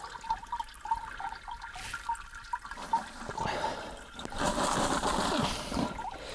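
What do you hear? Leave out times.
Worm tea draining through a fine sieve into a bucket as soaked biochar is poured in from a flexible tub: a steady trickle of liquid.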